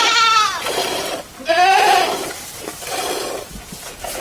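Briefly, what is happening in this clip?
Domestic goats bleating, about six calls spread through the stretch, some long and quavering.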